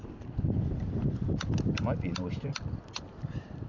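Small hammer striking a flat rock ledge: five sharp, ringing taps in the second half, about two and a half a second.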